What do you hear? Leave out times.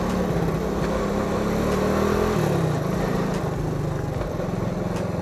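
Suzuki Shogun 110 motorcycle's warmed-up single-cylinder four-stroke engine running steadily under way at low speed.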